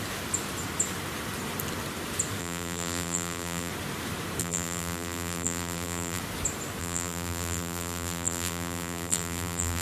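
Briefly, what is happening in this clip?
Small woodland birds giving short, very high, thin call notes, scattered irregularly over a quiet steady hush.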